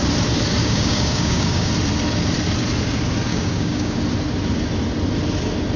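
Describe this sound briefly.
Norfolk Southern mixed freight train passing: the steady clatter and rumble of freight cars on the rails.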